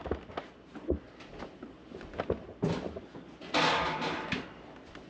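Hard plastic egg-incubator parts knocking and clicking as they are handled and fitted together, with a louder scraping rustle about three and a half seconds in as a large plastic piece is lifted.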